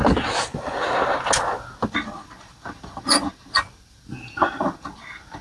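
Hands rustling with a cardboard box and circuit cards, then three sharp clicks, the last two close together in the middle, and a few lighter knocks as expansion cards are handled and seated in the Apple II Plus motherboard's slots.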